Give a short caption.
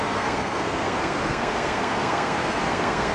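Steady rush of a wide, multi-tiered cascading waterfall pouring over rock ledges into a pool.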